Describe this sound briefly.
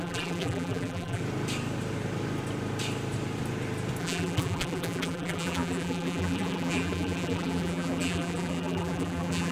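Steady low hum of city street and traffic ambience with scattered faint clicks.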